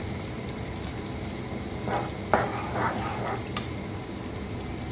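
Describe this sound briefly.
Red kidney bean curry being stirred slowly with a ladle in a nonstick pan, the hot gravy giving a steady soft sizzle. The ladle knocks against the pan a few times.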